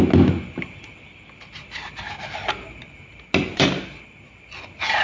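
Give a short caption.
Handling noises of small plastic parts and tubes: several sharp knocks as pieces are picked up and set down on a cutting mat, with rustling and scraping in between.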